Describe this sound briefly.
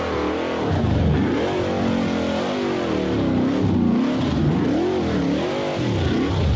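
Rock bouncer race buggy's engine revving hard as it climbs a steep dirt hill, the pitch rising and falling again and again as the throttle is blipped on and off.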